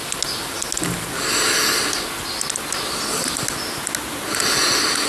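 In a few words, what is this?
breathing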